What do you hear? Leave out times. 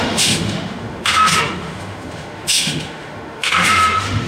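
Power forging hammer striking a red-hot steel workpiece.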